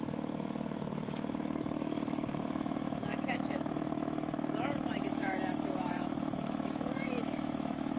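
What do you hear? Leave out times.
Single-seat gyrocopter's engine running steadily at low speed.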